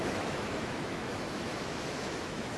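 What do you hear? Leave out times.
Ocean surf washing onto a beach: a steady rushing noise that slowly fades out.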